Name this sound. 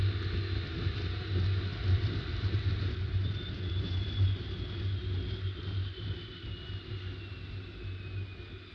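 ATV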